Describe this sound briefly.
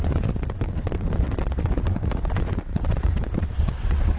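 Loud, steady rumble of wind buffeting the microphone together with road noise from a car travelling at highway speed.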